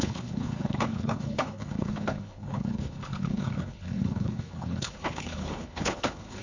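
Two Beyblade Burst spinning tops launched into a clear plastic stadium, whirring on the floor with a low pulsing hum and clacking sharply against each other again and again, the two loudest hits near the end.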